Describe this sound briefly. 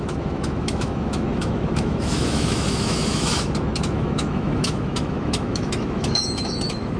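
Diesel shunting locomotive idling with a steady low rumble while it is uncoupled from its carriages.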